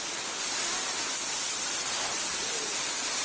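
Heavy rain falling, a loud steady hiss.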